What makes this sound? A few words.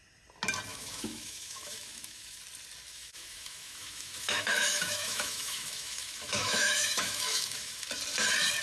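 frying potatoes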